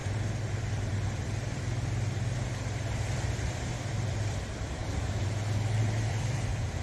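Sea waves washing over a rocky shore. A steady low engine hum runs under them and fades out about a second before the end.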